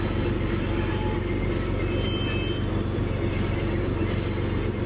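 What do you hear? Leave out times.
Diesel locomotives at the head of a BNSF empty coal train working hard up a grade: a steady, loud engine drone with deep, even low tones.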